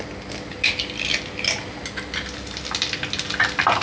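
An egg cracked with one sharp tap about half a second in, then dropped into hot olive oil in a frying pan, which crackles and spits with scattered faint pops that grow busier near the end.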